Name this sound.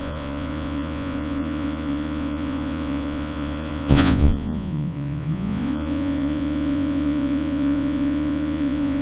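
garbage truck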